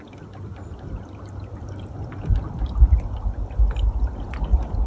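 Water gently lapping and gurgling, with scattered small splashy ticks over a low, uneven rumble that grows louder about halfway through.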